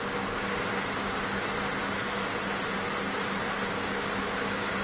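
Steady room noise: an even hiss with a constant low hum.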